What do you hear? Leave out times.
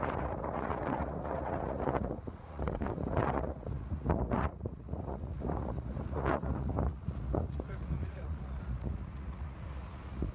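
Wind buffeting the microphone of a moving car, in uneven gusts over the car's steady low road and engine rumble.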